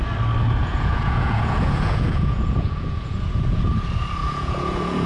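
Road noise from vehicles on a freeway: a dense low rumble with a steady high whine over it.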